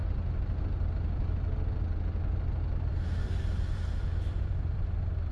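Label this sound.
vehicle engine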